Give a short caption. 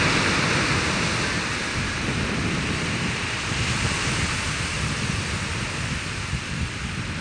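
Surf breaking on a sandy beach.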